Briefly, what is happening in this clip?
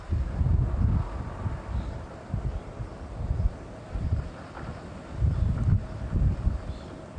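Wind buffeting the microphone in irregular low rumbling gusts.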